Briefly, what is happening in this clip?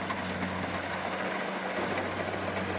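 Kubota DC-70 Plus rice combine harvester running as it cuts through the crop.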